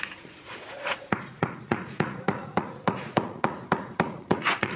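Mallet striking a wooden block held against the edge of a large floor tile, knocking the tile inward into place. A steady run of sharp knocks, about three or four a second, begins about a second in.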